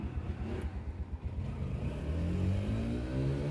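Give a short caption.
Small vehicle engine idling with a steady, fast low putter.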